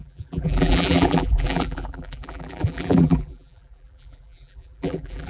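Handling noises as camping gear is moved about: a rustle lasting about a second, a few knocks, and a sharp thump about a second before the end.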